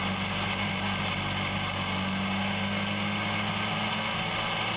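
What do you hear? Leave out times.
Racing kart engine running hard at high revs, heard from on board.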